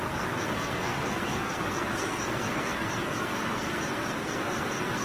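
A cricket chirping in a regular high pulse, about four chirps a second, over a steady hiss.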